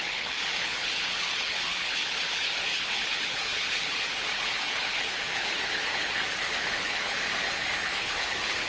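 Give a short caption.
Sawmill band saw running and cutting lengthwise through a large hardwood log on a rail carriage: a steady, even rush of blade-and-motor noise with a faint steady hum underneath.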